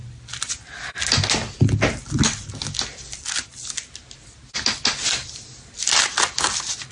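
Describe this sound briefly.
Soft handling sounds of paper stamping: a wood-mounted stamp set down and pressed onto a paper coffee-filter envelope lying on a foam sheet, with paper rustling as the envelope is handled.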